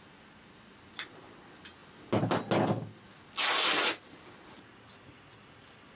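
Cloth being handled and shaken out: a few sharp flaps about two to two and a half seconds in, then a short hissing swish of fabric about a second later, with light ticks from small objects on a desk.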